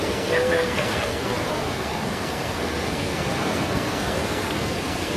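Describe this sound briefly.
A shallow mountain stream rushing over rocks: a steady, even rush of water.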